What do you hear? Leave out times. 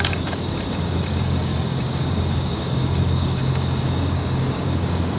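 Singing insects trilling steadily in a chorus, with a couple of short sharp chirps.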